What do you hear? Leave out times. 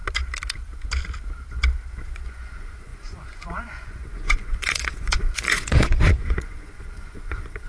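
Ice axes striking and scraping soft wet ice: scattered sharp hits.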